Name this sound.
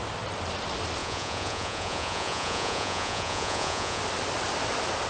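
sea waves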